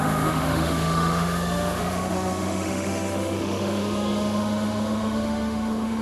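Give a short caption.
Mercury Pro XS outboard motor on a Ranger bass boat accelerating hard from near standstill.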